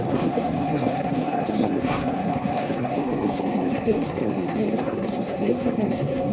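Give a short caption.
Hand-cranked centrifugal honey extractor spinning honeycomb frames inside its steel drum, a steady whirring rumble.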